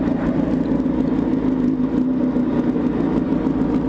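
Sport motorcycle engine with an aftermarket exhaust running at a steady, even pace under the rider, with no revving up or down.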